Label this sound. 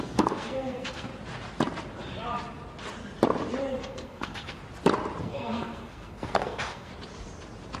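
tennis ball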